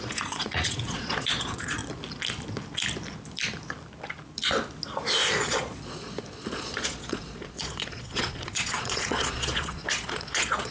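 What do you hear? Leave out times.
Close-miked chewing of battered sweet and sour pork and rice: a steady run of short mouth clicks and crunches.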